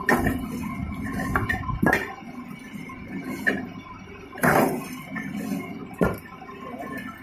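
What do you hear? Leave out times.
Homemade belt-driven log splitter running with a steady hum, with about five sharp cracks and clatters as logs are split and the pieces fall.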